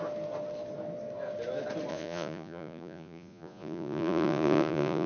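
Indistinct chatter of people waiting in a lecture hall, with a steady thin tone through the first half. The voices grow louder in the last couple of seconds.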